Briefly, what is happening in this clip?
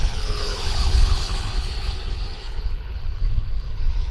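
The 105mm electric ducted fan of an AF-Model Albatross model jet whining in flight.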